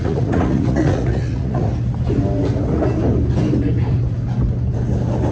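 Steady low hum of room noise, with irregular knocks and shuffling, and brief faint voices about halfway through.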